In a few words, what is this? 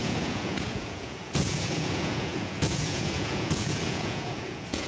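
fireworks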